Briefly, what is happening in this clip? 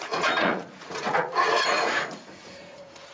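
Wooden stake side of a truck flatbed creaking and scraping as it is levered up out of its stake pocket with a pry bar and a long steel pipe. It goes in two spells.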